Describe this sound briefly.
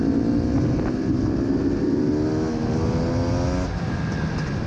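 Dirt bike engine pulling away and accelerating, the revs rising and falling as it shifts up through the gears several times.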